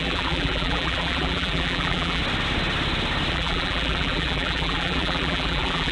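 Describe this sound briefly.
Air hammer on a truck-mounted drill rig boring an 18-inch hole through solid rock: a loud, continuous hammering din with no pauses, mixed with engine noise.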